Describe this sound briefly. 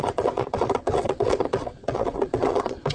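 Hands screwing a metal leg bolt into the plastic base of an upturned Addi King Size knitting machine: a quick, uneven run of small clicks and scratches from the plastic and metal parts.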